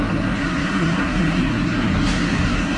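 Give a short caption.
Heavy truck engine running.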